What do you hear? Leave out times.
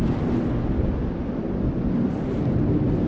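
Steady low rumbling wind noise on the microphone.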